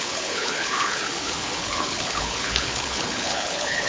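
Rain falling steadily, with scattered drops ticking. A brief low rumble comes about two to three seconds in.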